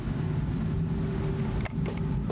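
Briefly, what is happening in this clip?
Continuous low rumbling thunder from an approaching supercell thunderstorm.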